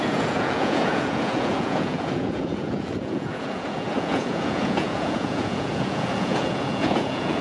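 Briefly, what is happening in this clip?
CTA 7000 Series 'L' rail car running along the track, with a steady rumble and the clickety-clack of wheels over rail joints.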